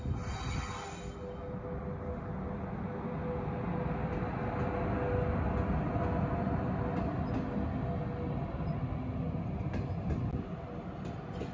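A train running past on the rails: a loud, steady rumble that builds to its loudest about five seconds in and then eases, with a steady thin tone of wheel squeal through the middle.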